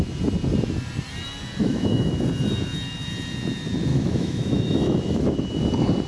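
Electric motor and propeller of a Multiplex Park Master 3D model aerobatic plane whining overhead, the pitch stepping up about a second in and shifting slightly with the throttle. Loud gusty wind buffets the microphone underneath.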